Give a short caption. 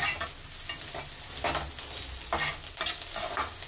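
Slotted metal spatula scraping and stirring chopped onions and green chillies in an aluminium kadai, with the oil sizzling steadily as they fry.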